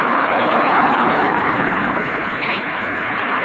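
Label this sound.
car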